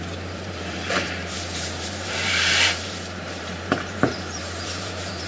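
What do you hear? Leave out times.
A steady low machine hum.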